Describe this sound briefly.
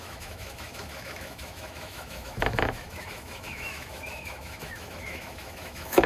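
Knife cutting through a whole watermelon on a wooden cutting board.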